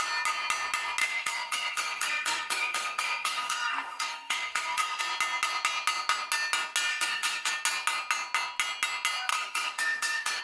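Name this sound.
hammer on steel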